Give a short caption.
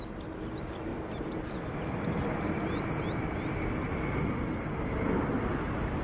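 Boeing 777-300ER's GE90 jet engines during landing rollout.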